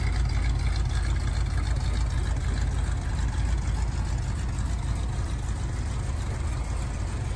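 Chevy 283 small-block V8 in a 1980 Jeep idling steadily through its exhaust, a continuous low rumble.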